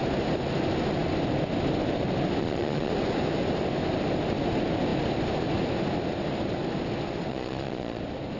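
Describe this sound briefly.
Helicopter in flight.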